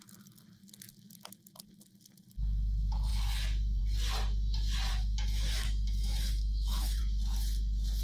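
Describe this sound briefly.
Sharp, scattered crackles from blistered old paint on a Vespa steel body panel.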